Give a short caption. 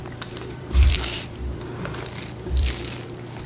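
Wet, sticky high-hydration sourdough dough being kneaded by hand in a mixing bowl.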